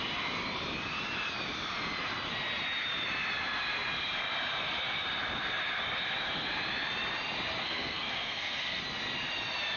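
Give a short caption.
Boeing 727-200's three Pratt & Whitney JT8D turbofans running at taxi power.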